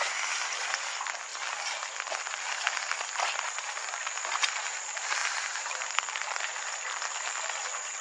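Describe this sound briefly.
Steady rain pattering, a fine hiss full of small drop ticks.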